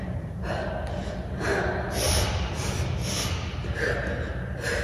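A woman breathing hard through crunches, with short breaths about once a second.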